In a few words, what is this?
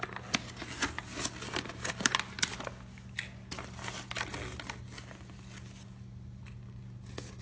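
paper leaflet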